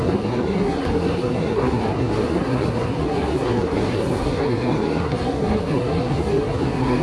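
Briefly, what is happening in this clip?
Steady cabin roar of an Airbus A320-216 on approach with flaps extended, heard from a window seat over the wing: engine and airflow rumble with a steady low hum running through it.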